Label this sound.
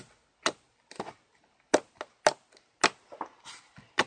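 slime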